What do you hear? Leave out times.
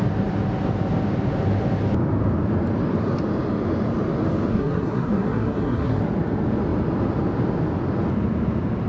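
Continuous motorway road and wind noise heard from a moving car, with Lamborghini supercars driving alongside and passing, their engine notes rising out of the noise at a few points.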